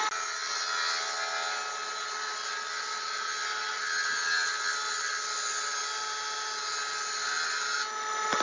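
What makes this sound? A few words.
planer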